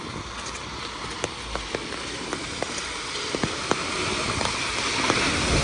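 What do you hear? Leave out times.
Rain on a city street with traffic hissing by on the wet road.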